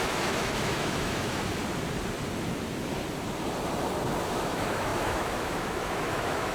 塘后道沙灘, Beigan Township - In the beach
Sound wave, In the beach
Zoom H6 +Rode NT4